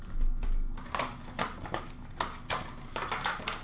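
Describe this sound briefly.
Trading card packs being torn open and handled: wrappers crinkling and tearing in irregular crackles, with cards and packs rustling.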